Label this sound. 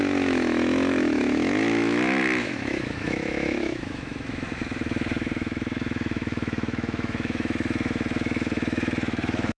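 dirt bike engine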